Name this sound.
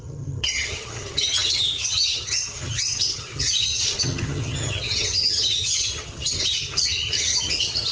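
tap water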